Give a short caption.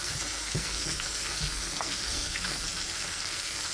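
Flour-coated karaage chicken deep-frying in a pan of oil: a steady crackling sizzle, with a few faint clicks.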